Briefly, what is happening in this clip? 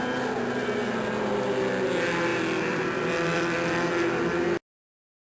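Engines of a pack of small stock cars racing around a paved short oval, their pitch rising and falling as they accelerate and pass.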